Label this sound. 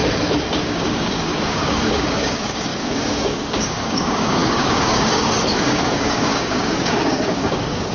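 diesel railcar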